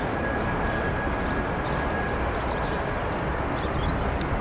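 Jet airliner engines running: a steady rushing noise with a thin high whine that fades out about two and a half seconds in.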